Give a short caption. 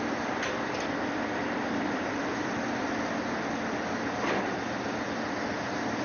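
Steady drone of a boat's engine under a continuous rushing noise, with a few faint clicks.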